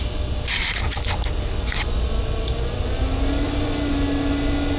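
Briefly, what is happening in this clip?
Handling noise from a painting being held and moved close to the microphone.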